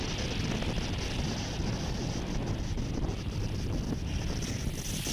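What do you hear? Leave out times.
Heavy storm surf breaking and washing up a shingle beach, with strong wind buffeting the microphone.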